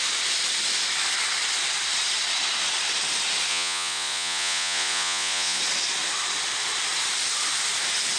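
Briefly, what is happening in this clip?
Power jet sprinkler spraying: a steady hiss of the water jet and spray raining through the leaves, swelling louder now and then.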